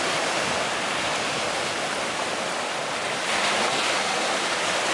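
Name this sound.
ocean waves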